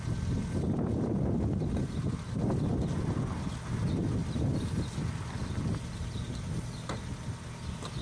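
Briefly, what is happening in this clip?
1992 Mazda MX-5 Miata's 1.6-litre four-cylinder engine idling steadily.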